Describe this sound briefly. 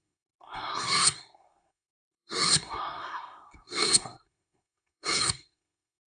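A knife blade drawn again and again through a Smith's mini pull-through sharpener.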